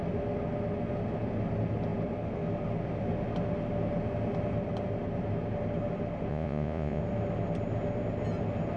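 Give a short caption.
Fendt Ideal 7T combine harvester running while harvesting grain: a steady mechanical drone with several held tones and no change in level.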